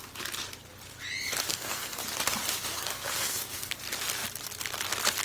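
Plastic craft packaging crinkling and rustling as items are rummaged through and picked up, quieter at first and steady from about a second in.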